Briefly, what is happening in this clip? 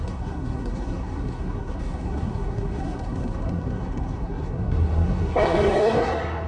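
Norfolk Southern EMD diesel locomotive running with a steady engine drone.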